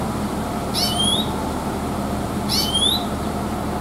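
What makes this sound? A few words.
greenfinch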